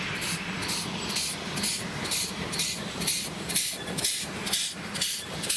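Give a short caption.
Narrow gauge steam tank locomotive passing with a train of wagons.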